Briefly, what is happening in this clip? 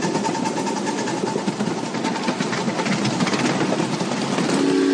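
Ride-on miniature railway train running along its track, wheels clicking irregularly over the rails.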